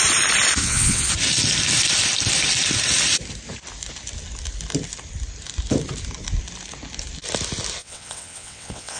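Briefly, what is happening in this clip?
Food sizzling on a hot griddle and grill over a wood fire, changing abruptly several times.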